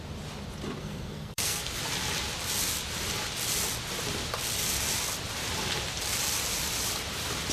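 Hand sanding of a plywood panel with a sanding block: rough, rasping back-and-forth strokes, about one a second, starting about one and a half seconds in. Before that, only a low steady hum.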